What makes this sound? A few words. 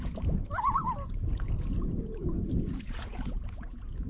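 loon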